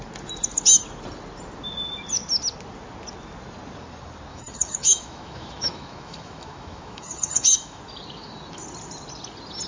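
Small songbird chirping: four short bursts of quick, high, falling chirps, three to five notes each, with a few fainter calls near the end.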